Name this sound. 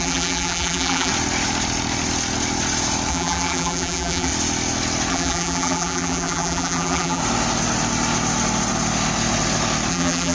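wood chipper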